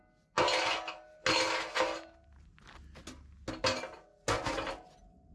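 Sheet-steel nesting stovepipe sections clanking and scraping against each other and the steel camp wood stove as they are pushed into its firebox: a run of sharp metal knocks, each with a short ring.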